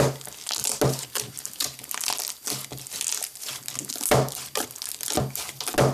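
Bead-filled slime squeezed and pulled apart by hand in a glass bowl and a plastic tub: an irregular run of wet crackles, squelches and pops, with the loudest pops about four and six seconds in.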